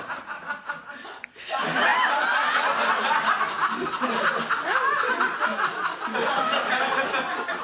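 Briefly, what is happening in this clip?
Audience laughter.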